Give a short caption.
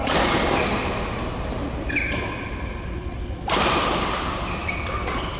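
Badminton racket strikes on the shuttlecock during a rally.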